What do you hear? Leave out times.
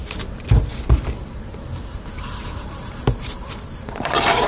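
Handling noise from a mini projector being worked on: scattered clicks and knocks of small plastic parts and a tool being moved and set down.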